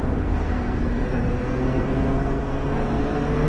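Suzuki GSX-S750's inline-four engine pulling at low road speed, over a steady low rumble of wind and road noise; in the last second or so its pitch rises steadily as the bike accelerates.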